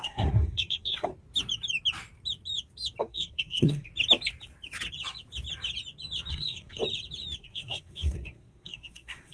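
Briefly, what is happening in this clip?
Newly hatched Índio game-fowl chicks peeping continuously in rapid, high, short chirps, over a mother hen's low clucks and scattered ticks and knocks from pecking on the floor.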